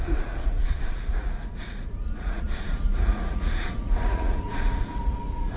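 A woman breathing hard in quick, gasping breaths, about two a second, over a low rumble.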